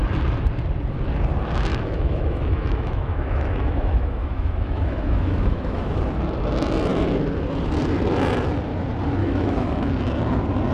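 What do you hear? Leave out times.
Eurofighter Typhoon's twin EJ200 jet engines running in afterburner as it climbs away: a loud, steady low roar with a few brief harsher surges.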